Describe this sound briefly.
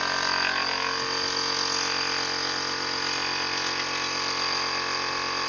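Battery-powered handheld tyre inflator running continuously, its small piston compressor motor whining steadily as it pushes air through its hose.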